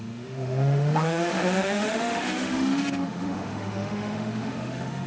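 Car engines revving hard as cars accelerate along a race circuit. The engine note climbs for a couple of seconds, then holds steady at high revs.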